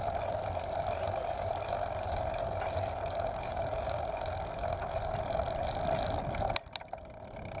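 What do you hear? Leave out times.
Mountain bike rolling fast downhill on asphalt: wind rushing over the handlebar camera's microphone and knobby tyres humming steadily on the road.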